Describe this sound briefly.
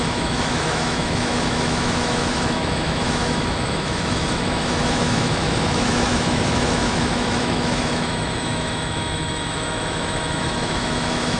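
Bixler 2 RC plane in flight, heard from its onboard camera: the electric motor and pusher propeller humming steadily under heavy airflow rush.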